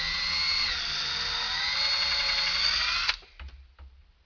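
Cordless drill running under load into the wooden arm of the chair. Its pitch dips about a second in and climbs back, and it stops abruptly a little over three seconds in. A short sharp knock follows near the end.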